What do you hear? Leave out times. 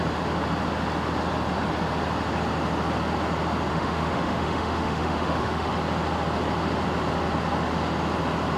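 Farm tractor's diesel engine running steadily while its hydraulics fold the wings of a mounted spring-tine harrow.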